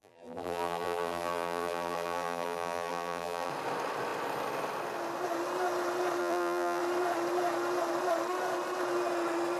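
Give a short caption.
A couple of short knocks.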